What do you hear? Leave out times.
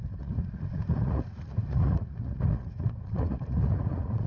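Hurricane-force wind buffeting the microphone: a heavy, gusting rumble that surges and dips without a break.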